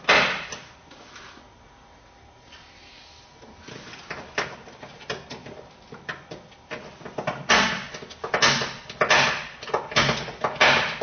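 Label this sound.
fist knocking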